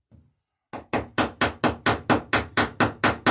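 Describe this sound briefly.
Hammer peening rivets that fasten a wooden dory's planking.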